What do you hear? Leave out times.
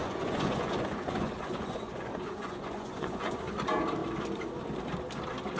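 4x4 off-roader heard from inside the cab, driving down a rutted grass lane: engine running under a steady clatter of body and suspension rattles, with frequent knocks as the wheels go over the ruts.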